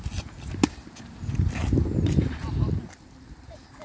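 A tennis racket strikes a ball with one sharp pop a little under a second in, followed by a stretch of low rumbling noise from about one and a half to three seconds.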